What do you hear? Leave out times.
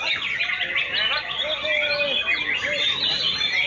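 Many caged white-rumped shamas (murai batu) singing at once in competition, a dense, unbroken chorus of quick overlapping chirps and whistles.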